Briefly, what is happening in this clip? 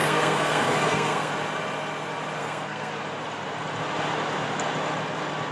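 2011 Dodge 5500 bucket truck's diesel engine running steadily with the PTO engaged, driving the hydraulics while its Altec AT40M boom is raised.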